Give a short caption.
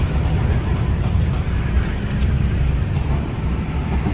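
Road traffic passing close by: a steady low engine rumble.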